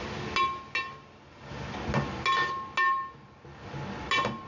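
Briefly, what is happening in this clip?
A metal spoon stirring sliced onions and potato chunks frying in oil in a large metal pan: irregular ringing clinks and knocks as the spoon strikes the pan's sides and rim, over a soft sizzle and scrape.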